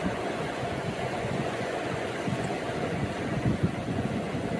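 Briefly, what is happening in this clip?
Small Atlantic waves breaking and washing in over a shallow beach: a steady rushing surf.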